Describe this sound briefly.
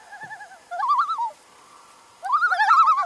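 Common loon calling.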